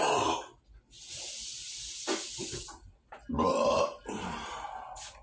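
A man burping loudly, once near the start and again about three and a half seconds in, with a kitchen sink tap running for about one and a half seconds in between.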